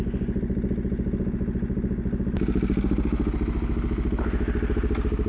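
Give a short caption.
Motorcycle engine running steadily at idle.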